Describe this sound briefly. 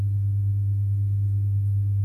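Steady low electrical hum from a powered induction-coil heater circuit and its power supply, running while it heats water in the steel tube.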